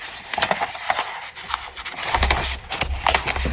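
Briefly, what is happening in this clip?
Paper and card being handled: a decorated paper-clip tag rubs and rustles as it is slid onto a journal page's edge, with irregular small ticks and taps.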